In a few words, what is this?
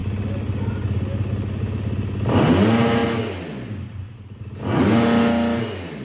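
dirt bike engine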